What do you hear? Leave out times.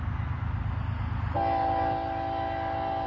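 BNSF diesel locomotives' air horn sounding the grade-crossing signal, two long blasts, a short one and a long one, over the steady rumble of the approaching engines.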